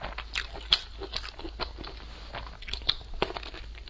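Close-miked eating: irregular wet chewing and small crunches of food in the mouth, in quick uneven clicks.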